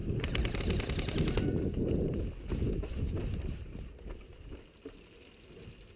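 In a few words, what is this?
airsoft gun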